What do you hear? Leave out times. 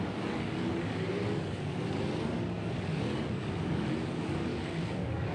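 Several demolition derby cars' engines revving and running at once, a loud continuous din of many pitches rising and falling.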